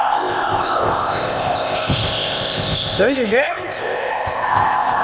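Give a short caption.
Live basketball game sound in a large gym: a ball dribbled on the hardwood court, sneakers squeaking in short sliding chirps, and voices calling out across the hall, all with a roomy echo.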